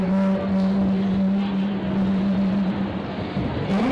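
Amplified female voice singing through a microphone and PA, holding one long low note that sags slightly in pitch, then stepping up to a higher note near the end.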